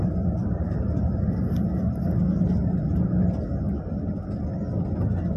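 Bus engine and road noise heard inside the cabin while driving: a steady low drone with an engine hum that drops away about three and a half seconds in and comes back shortly before the end.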